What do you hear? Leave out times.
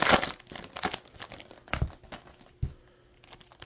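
Plastic and foil baseball card pack wrappers crinkling and tearing as packs are ripped open by hand, in irregular bursts with short pauses between packs.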